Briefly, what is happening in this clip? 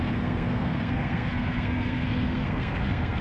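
Suzuki GSX-R1000 inline-four engine running at a steady speed under heavy wind rush, as heard from the moving bike.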